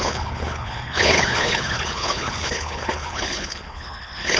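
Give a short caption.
Electric Axial SCX-10 RC scale crawler driving over loose dirt and rocks: its motor and drivetrain running, with bursts of tyres scraping and scrabbling over stones and soil. It fades as the truck climbs away up the slope.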